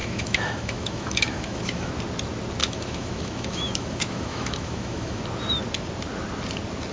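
Scattered faint plastic clicks and handling noise as the parts of a Takara Tomy Masterpiece MP-19 Smokescreen transforming figure are flipped and folded into place, over a low steady hum.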